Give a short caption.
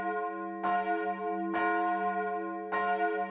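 Large bronze church bell with strike tone f', cast in 1899 by M. & O. Ohlsson of Lübeck and 110 cm across, swinging and ringing, heard from inside the belfry. The first clapper strikes come unevenly with long gaps.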